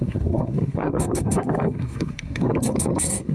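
Hoofbeats of a horse cantering on grass, a run of short sharp strikes over a constant low rumble.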